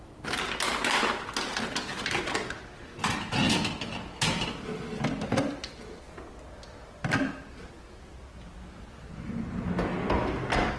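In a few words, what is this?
kitchen drawer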